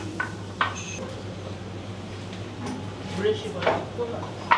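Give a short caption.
Sushi-counter room sound: scattered light clinks and taps of tableware.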